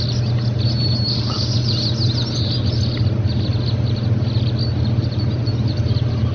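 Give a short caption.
Songbirds chirping and trilling, many short calls one after another, over a steady low hum.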